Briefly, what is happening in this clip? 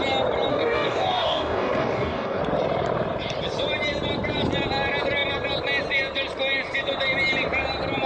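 Spectators' voices and chatter.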